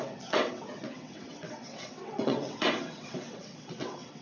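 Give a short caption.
Steel trowel scraping and clinking against ceramic tile as tile adhesive is spread, with a few sharp clicks.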